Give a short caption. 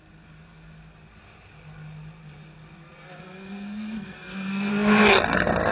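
Rally car approaching at full speed, engine revs climbing in steps through several gear changes.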